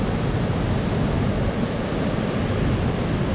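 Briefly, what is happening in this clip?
Waterfall and white-water rapids rushing, a loud, steady, unbroken rush of water.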